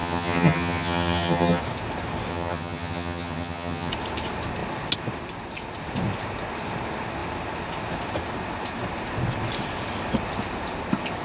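Hands handling a Jeep Commander XK's blower motor resistor and its wiring behind the glovebox: a few low knocks, the loudest about a half and one and a half seconds in, and scattered light clicks of plastic parts, over a steady hiss.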